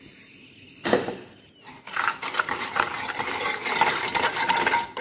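Wire whisk beating cake batter by hand in a stainless-steel bowl, the wires rapidly clattering and scraping against the metal. It starts after a quieter opening and a single knock about half a second in.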